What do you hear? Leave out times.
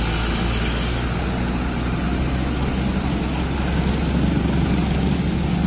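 Diesel farm tractors pulling loaded sugarcane trolleys run past with a steady low engine drone.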